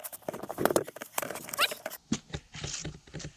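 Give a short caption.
Boots crunching and scuffing through deep snow down a steep bank, with a few short grunts of effort in between.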